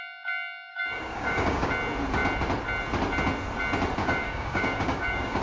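Japanese level-crossing alarm bell ringing about twice a second. About half a second in, a train's rumble and rail clatter starts and covers it, with the bell still ringing through.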